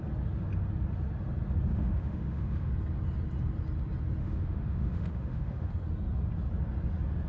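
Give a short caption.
Steady low rumble of tyre and engine noise inside the cabin of a car moving at highway speed.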